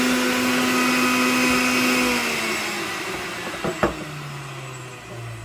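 Electric centrifugal juicer's motor running with a steady whirring hum, then switched off about two and a half seconds in, its pitch sliding down as it spins down. A sharp click sounds about a second later, followed by a few fainter clicks.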